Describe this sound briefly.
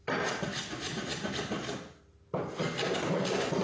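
Japanese hand plane (kanna) working along a board's edge to cut a chamfer, in quick short strokes.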